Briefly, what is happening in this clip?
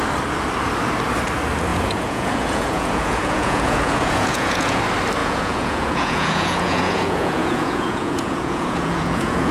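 Steady road traffic close by: cars, vans and a truck passing one after another, with tyre noise and engine hum that swell and fade as each goes by.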